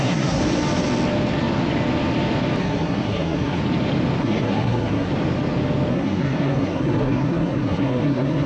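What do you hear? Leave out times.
Steady drone of a passing ocean-going bulk carrier's engine and deck machinery, with several steady hums.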